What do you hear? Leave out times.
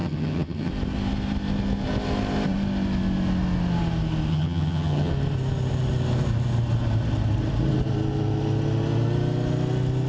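Kawasaki ZX-10R's inline-four engine heard on board while riding, with wind rushing over the microphone.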